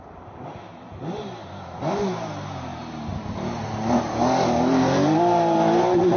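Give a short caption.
Hillclimb race cars driven hard uphill one after another, engines revving high and falling in pitch through gear changes and lifts. There are about five separate short runs, each cutting off abruptly.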